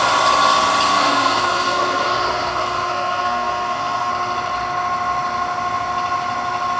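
Wells Index Model 847 vertical milling machine's 2 HP spindle motor and drive running steadily, with a constant whine made of several steady tones.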